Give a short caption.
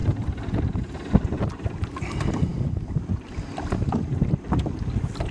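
Wind buffeting the microphone in a steady low rumble, with scattered clicks and knocks from handling a catfish in the boat.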